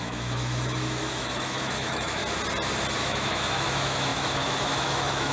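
Diesel railcar pulling away from the platform, its engine working under power with a steady low drone that gets louder about half a second in, while noise of the moving car builds toward the end.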